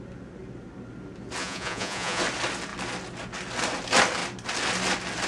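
Clear plastic poly bag crinkling and rustling as it is handled and opened around a pair of folded jeans, starting about a second in, with one sharp, louder crackle about three and a half seconds in.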